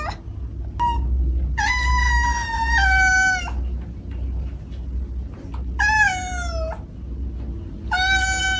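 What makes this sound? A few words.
cat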